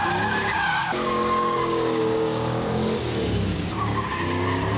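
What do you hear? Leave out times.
Loud pickup truck engines revving, their pitch rising and falling, with tyres squealing as the trucks spin their wheels.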